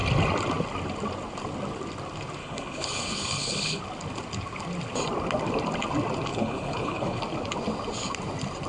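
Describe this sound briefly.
Scuba regulator breathing heard underwater: three short hissing inhalations through the regulator, between swells of exhaled bubbles gurgling past. A low, steady water noise fills the gaps.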